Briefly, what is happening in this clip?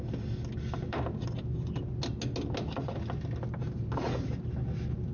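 Small clicks and scrapes of screws being threaded and driven with a screwdriver into the plastic tabs of a washer's sensor hose and drain bellow connector, irregular and spread out.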